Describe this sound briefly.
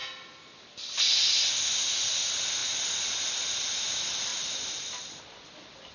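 A sharp metallic click.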